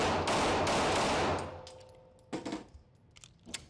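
Two rapid 9mm pistol shots from a Staccato P, about half a second apart, ringing with the echo of an indoor range for over a second. Then a few light metallic clicks as the pistol is handled.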